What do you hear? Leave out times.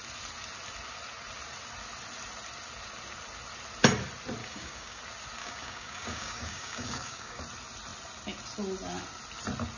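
Taro stolons (lota) sizzling as they fry in spiced onion paste in a stainless steel pot while being stirred with a spoon. A few sharp knocks of the spoon against the pot.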